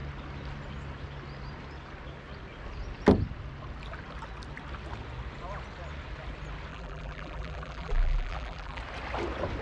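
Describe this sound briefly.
Water lapping gently against a paddleboard on a river.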